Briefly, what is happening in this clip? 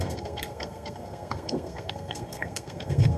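Chewing a crunchy croquant choux pastry.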